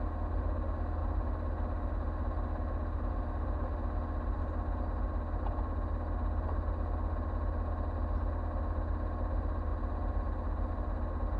Sound effects > Other mechanisms, engines, machines
A recording of a contact mic attached to the inside of a train from a recent trip to London.